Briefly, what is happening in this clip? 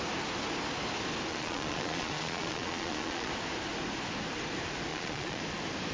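Strong thunderstorm wind rushing through trees, a steady hiss.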